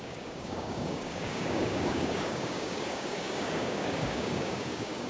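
Sea surf: waves washing in, a steady rush that swells and eases.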